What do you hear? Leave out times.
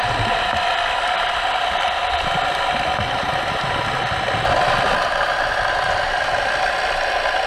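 Underwater sound: a steady mechanical hum with bubbling and hiss, heard through the water.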